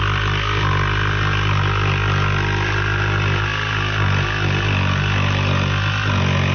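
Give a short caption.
Cordless jigsaw cutting a round hole through wooden wall siding, its motor running steadily.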